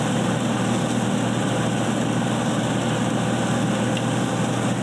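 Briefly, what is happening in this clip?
Light aircraft's piston engine and propeller droning steadily, heard from inside the cabin on approach.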